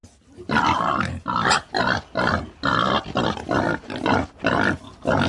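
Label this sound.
animal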